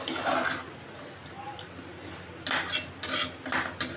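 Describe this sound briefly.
Spoon stirring chicken curry in an aluminium pressure cooker, scraping along and clinking against the pot's side in irregular strokes.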